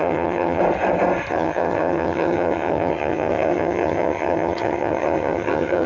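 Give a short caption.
Garden-railway model steam locomotive hauling passenger coaches, with a rhythmic chuffing that grows louder as the train approaches.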